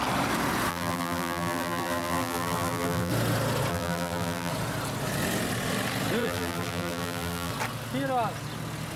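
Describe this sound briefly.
A Lada VAZ-2110 sedan's engine revving up and pulling away over a gravel verge, its pitch climbing in several steps as it accelerates through the gears, with tyre and road noise. It grows quieter as the car moves off.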